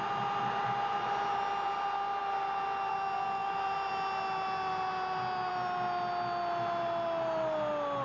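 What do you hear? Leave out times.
Brazilian football TV commentator's drawn-out goal call.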